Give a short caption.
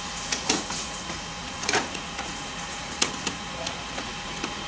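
Irregular sharp plastic clicks and knocks as parts are handled and seated inside the open drum and toner bay of a Kyocera ECOSYS M6630 colour laser printer, over a steady hum.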